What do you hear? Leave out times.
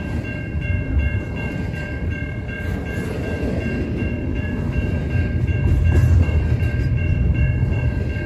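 Double-stack intermodal container train rolling past close by: steel wheels rumbling and clacking along the rail, with steady high-pitched tones held over the rumble.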